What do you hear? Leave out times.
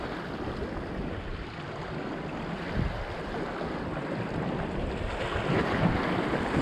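Sea waves washing in over a rocky shore, the surf swelling louder a few times and easing between, with wind gusting on the microphone.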